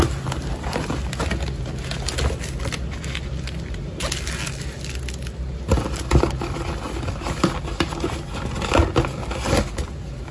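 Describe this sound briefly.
A cardboard parcel being opened by hand: a box cutter slicing through packing tape and the cardboard flaps tearing, scraping and rustling, with many scattered clicks.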